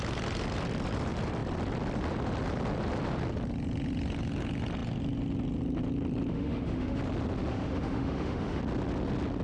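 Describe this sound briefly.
Motorcycle engine running at road speed, buried in heavy wind noise on the microphone.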